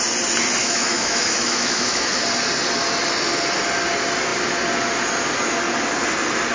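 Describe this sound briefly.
Electric locomotive's cooling blowers running, a steady whirring hum that grows gradually louder.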